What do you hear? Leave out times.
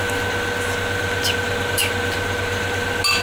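A metal spoon clinking against a stainless steel mixing bowl.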